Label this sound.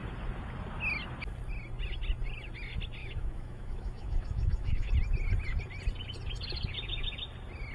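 songbird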